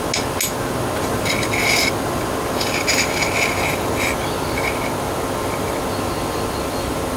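Two sharp clicks about half a second in, then light scraping and rubbing as a small metal Finisar SFP fiber-optic transceiver module is handled and slid around by hand under a microscope.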